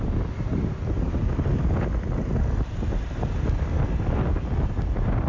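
Wind buffeting the microphone on a moving motorcycle taxi, a loud steady low rumble mixed with road and traffic noise.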